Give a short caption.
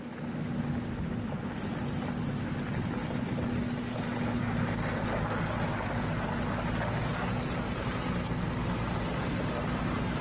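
1980 Jeep's gasoline engine running as the Jeep pulls up over gravel.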